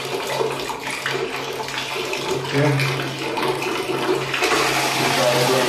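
Water pouring from the spout of a Jaquar wall mixer into a plastic bucket, the flow growing much stronger and louder about four and a half seconds in as the freshly refitted diverter cartridge is turned open.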